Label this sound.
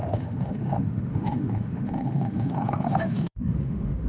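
water pouring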